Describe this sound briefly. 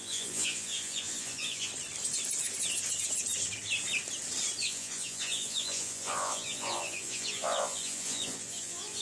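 A brood of young chicks peeping continuously.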